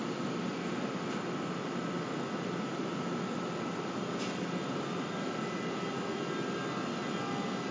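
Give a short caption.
NJ Transit ALP-46A electric locomotive and its train pulling out: a steady loud rumble of wheels on rail.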